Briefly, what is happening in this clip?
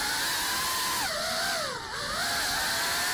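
GEPRC Cinelog 35 cinewhoop's brushless motors and propellers whining, heard from the camera mounted on the drone, with the pitch wavering up and down as the throttle changes.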